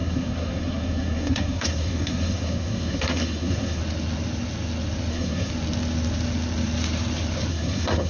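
Chickpeas and bacon sizzling in a frying pan as a spatula stirs them, with a few sharp knocks against the pan, the loudest about seven and a half seconds in. A steady low hum runs underneath.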